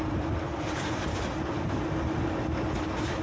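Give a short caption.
Car driving on the road, heard from inside the cabin: steady engine and tyre noise with a constant hum, and a few brief swells of hiss.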